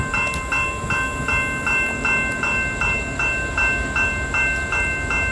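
Railroad grade-crossing warning bell ringing steadily, nearly three strokes a second, stopping near the end.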